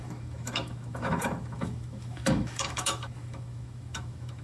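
Sway bar end link and its bolt hardware being handled and fitted: a few light metallic clicks and knocks, irregularly spaced, over a steady low hum.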